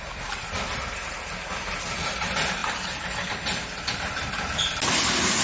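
A low steady rumble, then about five seconds in a louder rhythmic stone-on-stone grinding: a hand-held grinding stone rocked back and forth over a flat stone slab, crushing whole spices.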